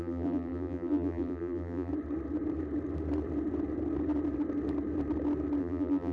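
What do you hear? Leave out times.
Steady riding noise from a road bicycle at speed: wind rush and tyre rumble with a constant low hum and scattered light rattles.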